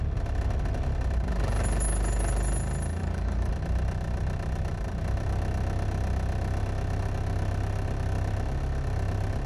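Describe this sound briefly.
Volkswagen Golf 2 1.6-litre four-cylinder diesel engine idling, heard from inside the cabin.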